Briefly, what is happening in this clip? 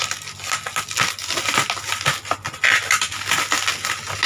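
Plastic packaging being handled and unwrapped by hand, crinkling and crackling.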